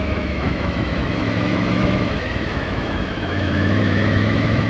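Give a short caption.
Off-road motorcycle engine running under way.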